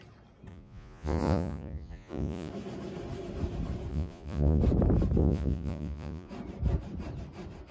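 Irregular low rumbling of wind on the microphone, with a louder stretch about four and a half seconds in, mixed with rubbing and scraping from hands and tools working on the roof.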